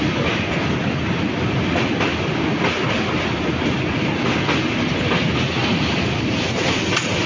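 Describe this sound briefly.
Passenger train coaches running at speed: a steady loud rumble of wheels on the rails with a clickety-clack of rail joints, heard from an open coach doorway.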